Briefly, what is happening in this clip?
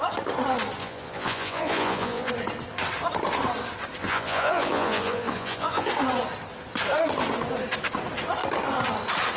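Tennis rally on a clay court.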